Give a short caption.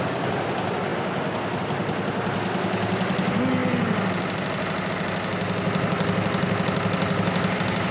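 22-head computerised embroidery machine running, its many needle heads stitching at once with a loud, steady, rapid clatter.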